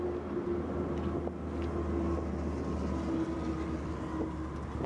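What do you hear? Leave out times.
Exhaust of a Volvo 740's B230K 2.3-litre four-cylinder engine, heard at the tailpipe with the catalytic converter removed. It idles steadily for the first two-thirds.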